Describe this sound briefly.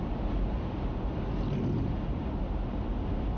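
Steady road noise of a car driving at highway speed, heard from inside the cabin through a dashboard camera: tyre and engine noise as a constant low rumble.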